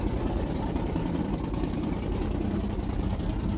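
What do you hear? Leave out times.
Monster truck engines running loud and steady.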